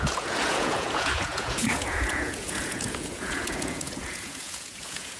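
A woman panting heavily, out of breath from jogging over rocks. Light crunching of dry grass can be heard with it, and the breathing grows quieter toward the end.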